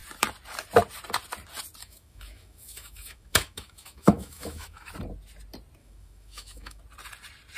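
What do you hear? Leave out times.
A deck of Whispers of Lord Ganesha oracle cards being shuffled and handled by hand: soft rustling and scattered clicks of card stock.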